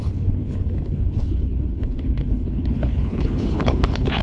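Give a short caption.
Yamaha MT-01's big V-twin engine running at low speed and idle, a steady deep throb.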